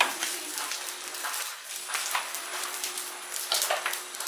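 Burning rubbish pile crackling and popping, with irregular sharp cracks over a steady hiss.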